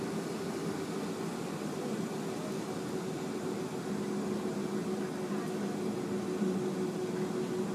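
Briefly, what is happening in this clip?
Cabin noise inside a Boeing 757-232 taxiing after landing, heard from a seat over the wing: the Pratt & Whitney PW2037 engines running at idle with airflow and air-conditioning hiss, as a steady hum with a low drone through it.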